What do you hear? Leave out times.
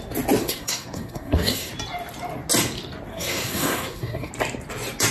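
Close-up mukbang eating sounds: chewing and slurping on buffalo trotter with thukpa, with several sharp clicks scattered through.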